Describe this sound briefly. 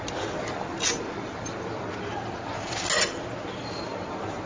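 A metal spoon clinking against a steel pan while stirring a liquid agar mixture: a few faint knocks.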